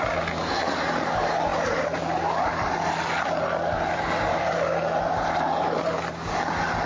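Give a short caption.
Skateboard wheels rolling on the concrete of a skate bowl: a continuous rolling rumble that rises and falls in pitch again and again.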